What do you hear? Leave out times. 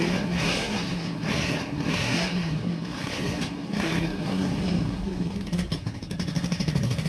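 1984 Honda Shadow 700's V-twin engine running and revving unevenly, with several brief stumbles.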